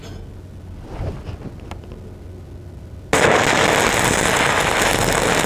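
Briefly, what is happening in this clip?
Shielded metal arc (stick) welding with an E6010 cellulose-flux electrode running a bead on steel plate.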